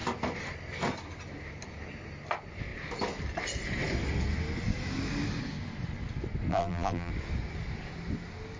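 Scattered knocks and clinks of a knife cutting limes on a cutting board and of bottles and glassware being handled, over a steady low rumble; the sharpest knocks come about 2.5 seconds in and about 6.5 seconds in.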